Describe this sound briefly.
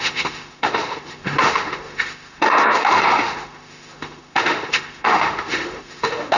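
Frontenis rally: the hard rubber ball cracks off the rackets and the concrete front wall in a string of sharp hits, several of them ringing on with echo, with voices under them.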